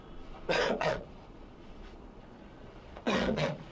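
A man coughing: a quick double cough about a second in, then another cough near the end.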